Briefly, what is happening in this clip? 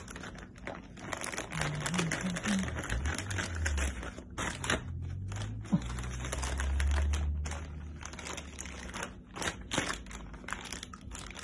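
Thin plastic crinkling and rustling in irregular bursts as hands work a plastic bag open.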